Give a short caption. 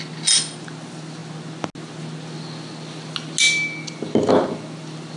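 Handling of small metal parts on a hard surface: a few light clicks and a clink from the thin metal plate.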